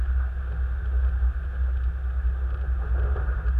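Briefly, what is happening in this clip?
Car driving, a steady low rumble of engine and road noise picked up inside the vehicle by a dash camera.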